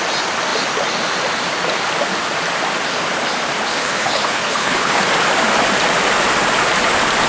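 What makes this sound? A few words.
stream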